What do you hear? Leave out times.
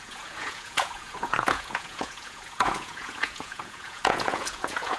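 Forest stream trickling steadily.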